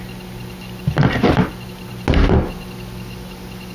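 Two short bouts of knocking and clatter, about a second in and again around two and a half seconds, as a hand crimping tool and small connector parts are handled and set down on a workbench. A faint steady hum lies underneath.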